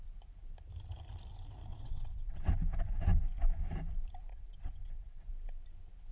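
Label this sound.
water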